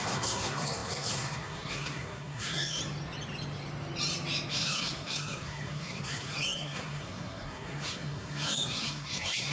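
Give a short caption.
Birds chirping outdoors.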